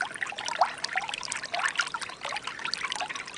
Lithuania, near Utena, happy waters
every trench is alive